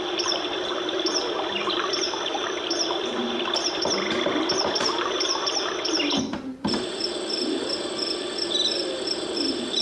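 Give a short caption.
Recorded nature sounds played by a Fisher-Price Sweet Little Lamb Cradle 'n Swing: birds chirping over a steady background.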